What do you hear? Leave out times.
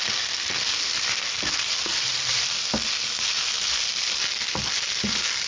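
Minced meat, onion and rice sizzling in a frying pan, with scattered clicks and taps as corn and pomegranate seeds drop in and a wooden spoon stirs the mix.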